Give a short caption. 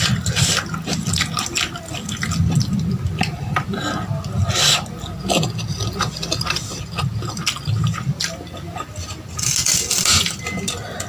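Close-miked eating sounds: fingers squishing and mixing rice with rajma curry on a steel plate, with chewing and small mouth clicks.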